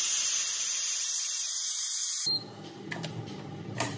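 Ninja Foodi pressure cooker's release valve venting steam on quick release: a loud, even hiss that starts suddenly and cuts off after about two and a half seconds as the pressure is spent. A sharp click near the end as the lid latch is lifted.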